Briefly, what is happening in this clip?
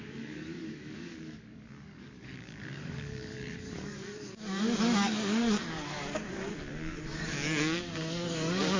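Motocross bike engines revving as riders come through a dirt corner, the pitch rising and falling as the throttle opens and closes.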